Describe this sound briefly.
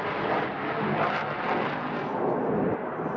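F-35A Lightning II fighter's single F135 afterburning turbofan at high power as the jet climbs out on departure, a dense crackling jet noise.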